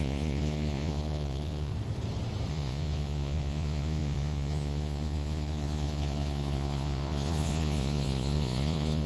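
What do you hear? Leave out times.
A procession of cruiser motorcycles and trikes riding past, their engines running in a steady low drone with no break.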